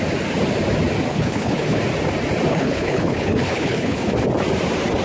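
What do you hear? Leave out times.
Rough storm surf breaking steadily against the shore, with wind buffeting the microphone in a few short gusts.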